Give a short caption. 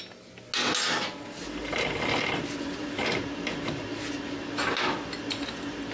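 Cordless power driver with a socket running down the chain-cover bolts.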